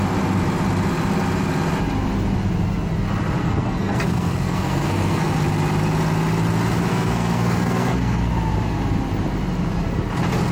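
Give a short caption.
John Deere 5310 tractor's three-cylinder diesel engine running as it pulls a trailer heavily loaded with sugar cane. The engine note shifts up and down a few times.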